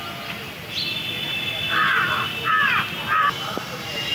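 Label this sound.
bird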